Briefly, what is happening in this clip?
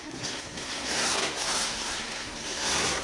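Christmas wrapping paper being ripped and crumpled off a large cardboard box, in several bursts of tearing and crinkling.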